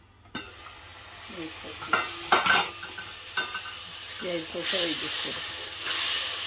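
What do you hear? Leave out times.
Sliced onions and green chillies frying in oil in an aluminium pot, sizzling while a wooden spatula stirs them, with scattered knocks and scrapes of the spatula against the pot.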